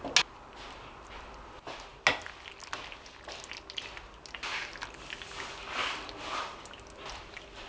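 Chopsticks clicking against a ceramic bowl a few times, then a ladle pouring broth over noodles in the bowl in short, soft splashing pours.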